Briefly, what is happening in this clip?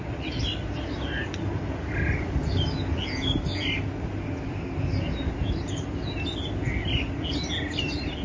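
A wild starling sings in a rapid run of short chirps, squeaks and squawks, call after call.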